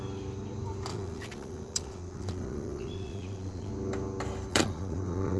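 A motor drones steadily in the background. Over it come a few sharp clicks from a utility lighter being worked at the paper under a charcoal chimney, and a louder knock about four and a half seconds in as the lighter is set down on the metal table top.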